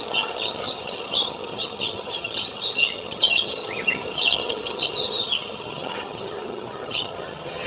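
Small songbirds giving many short chirps and high call notes, over a faint buzzing of honey bees. A brief louder burst comes near the end.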